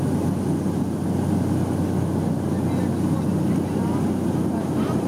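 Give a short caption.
Small propeller plane's engine and propeller heard from inside the cabin at takeoff power, a loud steady drone with a held low hum and a faint high whine, as the plane rolls down the runway and lifts off.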